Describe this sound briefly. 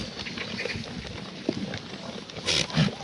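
Black goats crowding a hay feeder: hay rustling and short animal grunts.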